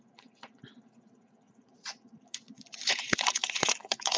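Crinkling and rustling of Pokémon trading-card packaging being handled: a few faint ticks at first, then dense crackling from about three seconds in.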